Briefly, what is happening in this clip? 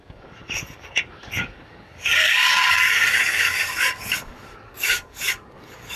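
Metal-slat window blind being let down on its cord.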